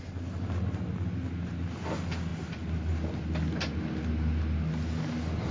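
Gondola cabin running along its cable, heard from inside the cabin: a steady low rumble and hum. A sharp knock comes right at the start, and two lighter clacks follow about two and three and a half seconds in.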